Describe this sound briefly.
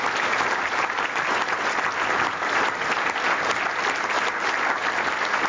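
Banquet audience applauding steadily, a dense sustained round of clapping.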